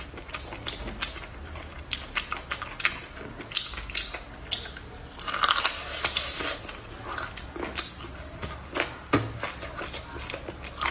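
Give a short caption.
A person chewing and biting braised pig's trotter, with a steady irregular stream of short mouth clicks and smacks.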